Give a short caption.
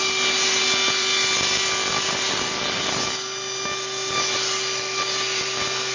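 Table saw ripping a pine board along the fence: the blade runs with a steady whine under the continuous noise of the cut, with a few brief dips in loudness as the feed slackens.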